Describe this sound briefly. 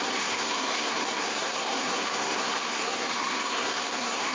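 2006 Nissan Altima 2.5S's 2.5-litre four-cylinder engine idling steadily with a knocking noise, which the owner places near the top rear of the engine on the timing-chain side and cannot yet explain.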